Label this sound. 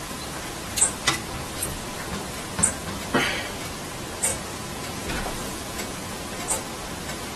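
clay sculpting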